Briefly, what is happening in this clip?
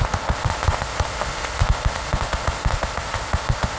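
Fingertips typing on a smartphone touchscreen.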